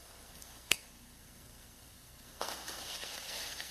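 A single sharp knock about half a second in, then a paper napkin being crushed and crumpled in the hand, rustling near the end.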